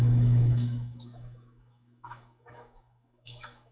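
Perfume atomizer sprayed onto a paper scent strip: a sudden pump click and a hiss that fades out over about a second, followed by a few faint handling clicks.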